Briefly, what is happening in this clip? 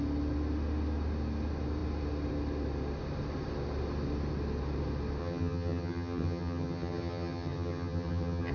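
Single-engine light aircraft in cruise flight, its engine and propeller giving a steady, unbroken drone heard inside the cabin.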